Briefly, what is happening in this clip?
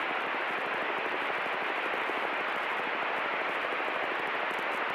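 Steady, even hiss on the cockpit headset intercom of a 1938 Fairchild 24-K through the landing, cut off above and below like a radio channel, with no rise or fall.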